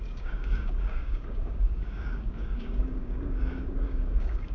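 Water slapping and sloshing against a stand-up paddleboard in choppy sea, over a steady low rumble of wind on the microphone.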